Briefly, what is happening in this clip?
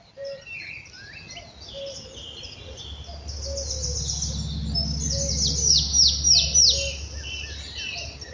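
Birdsong from several songbirds.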